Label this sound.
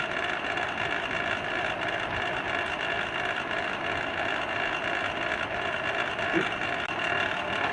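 drill press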